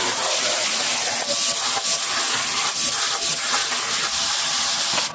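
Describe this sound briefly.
CNC plasma torch cutting steel plate over a water table.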